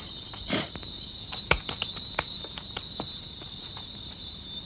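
Crickets chirring in one steady high note, with a scattered few light clicks and ticks.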